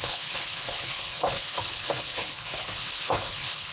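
Chopped vegetables sizzling in a wok as they are stirred with masala, a steady hiss under irregular clicks and scrapes of the stirring utensil against the pan. Two louder knocks come about a second and a half and three seconds in.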